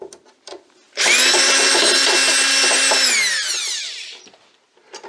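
Cordless drill-driver running at a steady high whine for about two seconds while backing out the screws on the refrigerator's access panel, then winding down in pitch as the trigger is released. A few light clicks of handling come before and after.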